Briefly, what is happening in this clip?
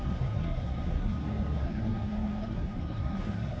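Volvo wheel loader's diesel engine running steadily.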